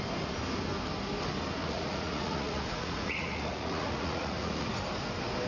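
Steady loud rumbling noise, with a brief high tone a little over three seconds in.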